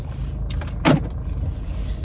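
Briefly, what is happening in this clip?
Car heater blower running loud inside the car cabin over a steady low rumble.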